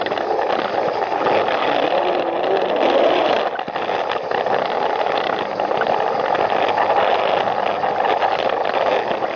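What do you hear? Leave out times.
Battery-powered Plarail toy train (a Thomas the Tank Engine model) running along plastic track: a steady motor-and-gear whir with frequent clicks and rattles from the wheels on the track.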